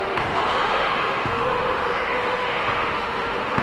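A basketball bouncing on the court a few times, uneven short thuds, over the steady background noise of an indoor gym.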